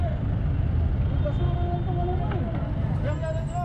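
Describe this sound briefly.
Busy city street traffic: a steady low rumble of vehicles, with scattered voices of people close by.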